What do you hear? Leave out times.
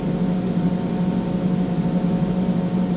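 A steady low hum with a few fainter, higher steady tones above it, unchanging throughout.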